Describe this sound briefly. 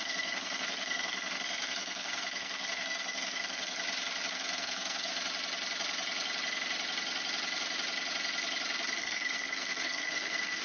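Weeden No. 14 toy steam engine running steadily under steam: the small single-cylinder engine gives a continuous, even chuff and clatter as the flywheel spins.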